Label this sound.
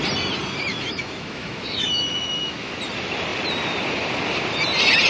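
ocean waves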